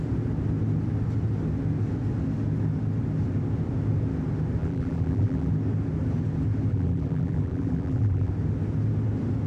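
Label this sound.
pistol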